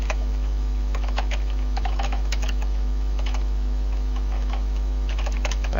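Computer keyboard being typed on, an irregular run of short key clicks, over a steady low electrical hum.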